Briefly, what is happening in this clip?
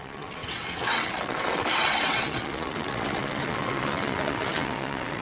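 Class 31 diesel locomotive's English Electric V12 engine working as it approaches and passes hauling coaches.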